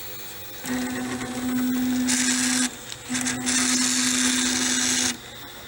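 Asterid Series 3D printer's stepper motors jogging the axes in two moves of about two seconds each, with a short pause between them. Each move is a steady low whine, joined partway through by a loud hiss.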